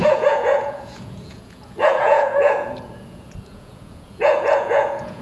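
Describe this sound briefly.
A dog barking over and over.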